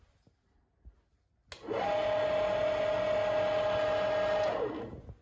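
Fusan FB2 (Emco) milling machine's single-phase motor and geared head switched on with a click, spinning up with a rising whine and running steadily for about three seconds. It is then switched off and winds down over about half a second.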